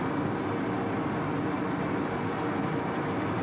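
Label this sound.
lathe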